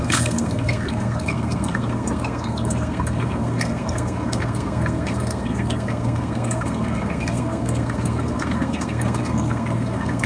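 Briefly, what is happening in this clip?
Water running out of a PVC return pipe into an aquaponics fish tank: steady splashing and dripping at the surface, over a steady low hum.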